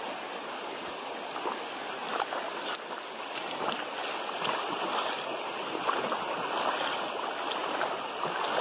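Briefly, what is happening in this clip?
Shallow river running over a rocky bed, a steady rushing of water.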